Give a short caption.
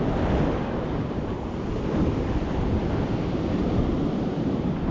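Ocean surf breaking and washing up a sandy beach, swelling and easing as each wave comes in, with wind buffeting the microphone.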